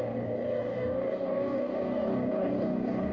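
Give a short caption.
ATV engine running under load, revving up and down as the quad works along a muddy trail.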